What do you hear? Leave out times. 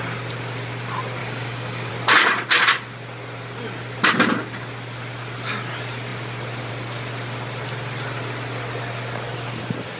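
100-pound hex dumbbells clanking down onto the rack.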